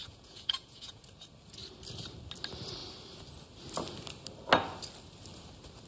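A few light clinks and taps of a small bowl and a metal spoon against a ceramic plate. The sharpest click comes about two-thirds of the way through.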